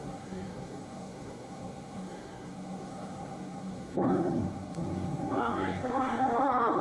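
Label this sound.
bowling strike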